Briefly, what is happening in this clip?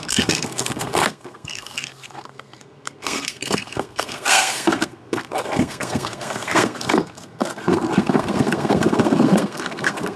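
Cardboard shipping case being opened and handled: the taped seam worked open and the case pulled apart, a run of rustles, scrapes and sharp irregular knocks.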